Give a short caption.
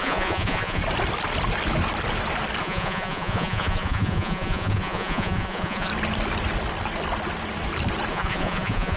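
Wind buffeting the microphone over water lapping against a small fishing boat's hull, with a few light knocks against the boat.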